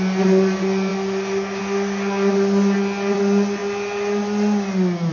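Electric random orbital sander running at speed while sanding a wooden board: a steady motor whine with a rough sanding rasp under it. Its pitch slides down over the last second or so.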